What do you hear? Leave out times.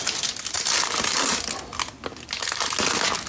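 A foil trading-card pack wrapper being torn open and crinkled by hand.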